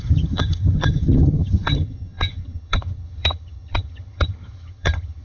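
Steady hammer blows, about two a second, each with a short metallic ring.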